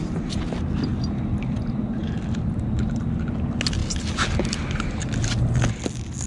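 Light clicks and scrapes of a crankbait and its treble hooks being worked free of a largemouth bass's mouth by hand, over a steady low rumble.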